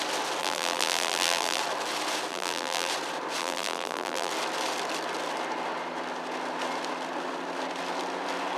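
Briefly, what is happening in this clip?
Car heard from inside the cabin, its 1.9-litre diesel engine running under a steady drone of tyre and road noise while cruising.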